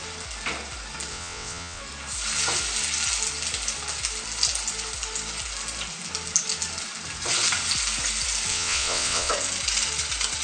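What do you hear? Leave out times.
Salmon croquettes frying in olive oil in a nonstick pan, a steady sizzle.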